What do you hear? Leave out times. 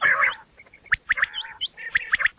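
Quail calling.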